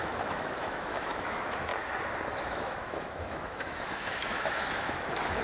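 Ice hockey play: skate blades scraping and carving on the ice as a steady rasp, with a few scattered sharp clicks of sticks and puck.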